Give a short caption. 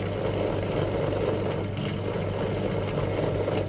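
Prongs of a Joseph Dixon pricking iron being rubbed back and forth by hand on a flat sharpening stone: a gritty scraping with small knocks.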